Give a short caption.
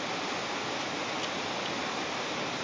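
Steady, even rushing hiss of outdoor ambience, with a few faint short clicks scattered through it.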